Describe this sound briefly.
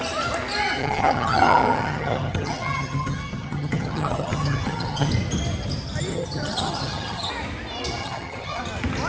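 A basketball dribbled on a hardwood gym floor during play, with the voices of players, coaches and spectators calling out over it in the gym.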